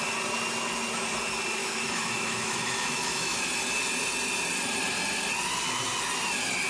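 Benchtop drill press running and boring screw holes through two wooden boards taped together, a steady motor whine with cutting noise. The whine wavers briefly past the middle.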